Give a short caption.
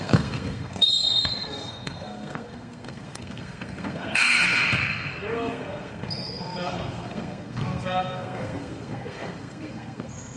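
Indoor basketball game: a basketball bouncing on the hardwood court, short high sneaker squeaks, and players and spectators calling out.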